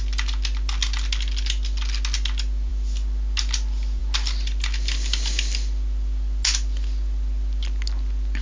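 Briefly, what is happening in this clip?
Computer keyboard typing in bursts of quick keystrokes with short pauses.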